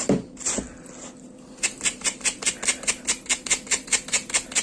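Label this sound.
brush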